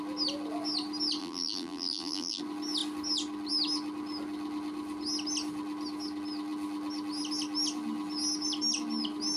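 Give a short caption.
Baby chicks peeping.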